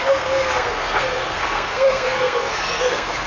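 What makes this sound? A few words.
dove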